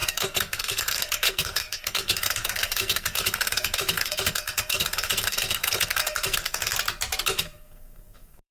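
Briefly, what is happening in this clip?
Fast, continuous typing on a Model F77 reproduction keyboard with capacitive buckling-spring switches.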